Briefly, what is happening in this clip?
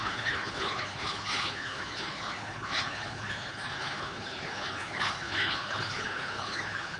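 A large flock of amazon parrots, yellow-crowned and mealy amazons, squawking and chattering in a dense, continuous chorus at a clay lick.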